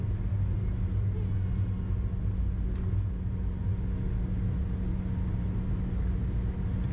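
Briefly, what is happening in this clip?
Steady drone inside an Embraer E-175 airliner's cabin: a dense low rumble with a constant hum and a few faint clicks.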